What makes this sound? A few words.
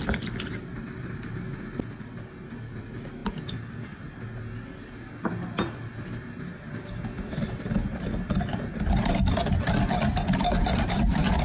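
whisk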